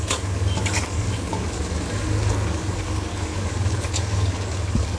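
Raw chicken pieces dropped by hand into a pressure cooker of hot fried masala, with a soft sizzle and a few light knocks as the pieces land and the steel bowl touches the cooker. A low steady hum runs underneath.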